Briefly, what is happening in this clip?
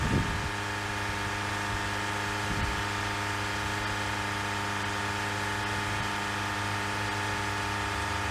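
Car engine idling steadily as the donor vehicle in a jump start, charging a dead semi truck's batteries through jumper cables.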